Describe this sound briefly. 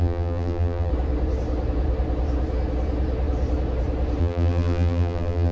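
Heuliez GX 137 city bus under way, its Iveco Tector 7 six-cylinder diesel engine running with a steady drone over a heavy low rumble.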